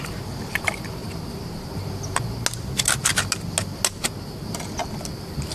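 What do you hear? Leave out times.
Goose eggs being cracked open and emptied into a hollowed gourd.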